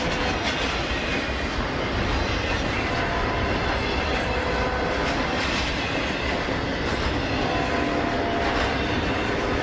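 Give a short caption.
Double-stack intermodal freight train's container well cars rolling past: a steady rumble of steel wheels on rail with repeated clicks as the wheels cross rail joints.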